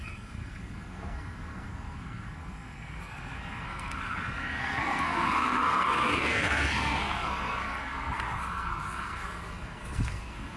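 A vehicle passing by, its noise swelling to its loudest about six seconds in and then fading away, over a steady outdoor background.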